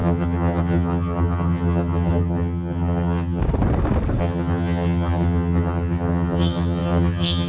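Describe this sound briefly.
Wind buffeting the microphone over a motorbike's engine and road noise while riding through city traffic.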